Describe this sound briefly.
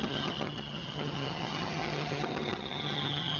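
A fireworks display: a dense run of bangs and crackling shell bursts.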